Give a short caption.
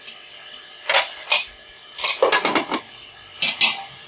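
Empty aluminium frying pan clattering against the gas stove's iron grate as it is shifted on the burner: a few irregular knocks.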